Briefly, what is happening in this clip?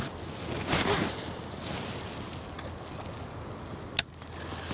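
Baitcasting reel being cranked in a slow retrieve, under steady wind noise on the microphone.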